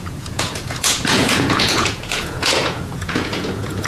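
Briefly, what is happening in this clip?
A screwdriver undoing the small top screw of a reproduction VW Mk2 Golf boot lock held in the hand. It makes a string of quiet, irregular clicks and ticks as the bit turns and the screw works loose.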